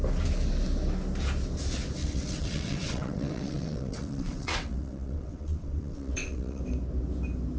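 Steady low room hum with scattered soft knocks and rustles as a person moves in and handles drawing materials, and one sharp click about four and a half seconds in.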